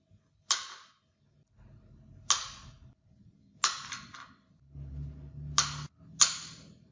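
Small steel screws set down upright one at a time on a steel workbench top: five sharp metallic clicks with a short bright ring, a second or two apart, the last two close together.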